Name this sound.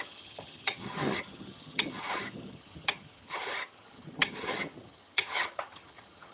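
metal file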